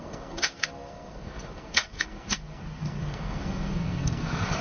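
Hand staple gun snapping staples into the rubber of a cut car tyre, five sharp snaps in the first two and a half seconds, with a low rumble growing louder in the second half.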